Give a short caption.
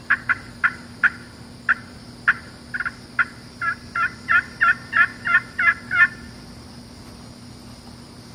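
Walnut slate friction turkey call (Lonnie Mabry) worked with a striker, sounding runs of hen yelps: short series of quick notes, some long fast strings, with a few single notes between.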